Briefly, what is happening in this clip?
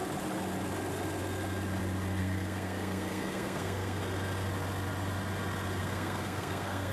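Kubota DC70 combine harvester's diesel engine running steadily with a low hum as the machine cuts and threshes rice.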